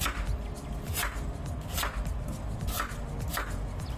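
Kitchen knife slicing a peeled carrot on a wooden cutting board: about six sharp knocks of the blade going through onto the board, roughly one a second.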